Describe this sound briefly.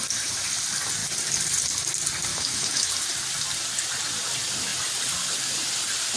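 Egg rolls sizzling as they shallow-fry in hot oil in a pan on low heat: a steady hiss with fine crackling.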